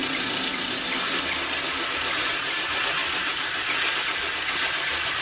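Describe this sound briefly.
South Bend 9-inch metal lathe running at slow speed while a 1/2-inch twist drill in the tailstock chuck bores into the bevel gear's old shaft: a steady machine run with high whining tones.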